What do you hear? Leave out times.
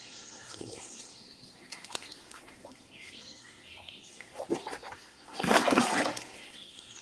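Birds singing in the background, with several sudden noisy bursts scattered through it.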